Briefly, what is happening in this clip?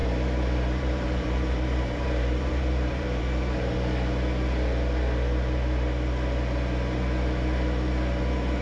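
John Deere 1025R compact tractor's three-cylinder diesel engine running steadily at a constant speed while the tractor mows.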